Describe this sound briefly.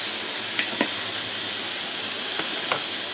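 Chopped onions, tomatoes and chillies sizzling steadily in hot oil in an aluminium pressure cooker pan as they sauté, with a few light clicks of a spoon against the pot.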